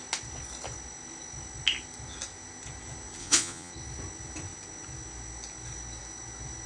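A few sharp clicks and crackles from a plastic water bottle being handled, the loudest click just under three and a half seconds in, over a low background rumble.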